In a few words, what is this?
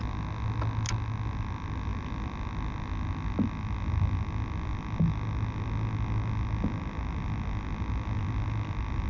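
fishing reel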